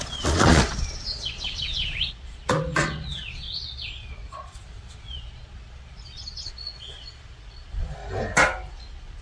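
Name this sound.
birds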